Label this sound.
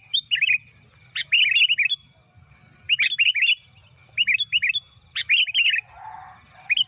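bulbul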